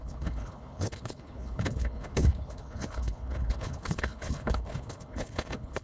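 Car keys jangling and clicking at the ignition as the key ring is handled, a scattered run of small metallic jingles and clicks.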